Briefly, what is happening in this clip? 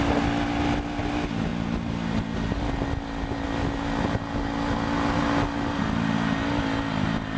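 Motorcycle engine running at highway cruising speed, its note stepping down and up a few times as the speed changes, over steady wind and road noise at a helmet-mounted camera.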